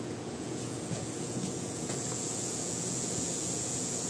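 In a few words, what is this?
speaker hiss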